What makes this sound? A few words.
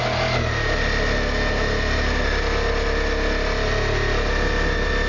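power tool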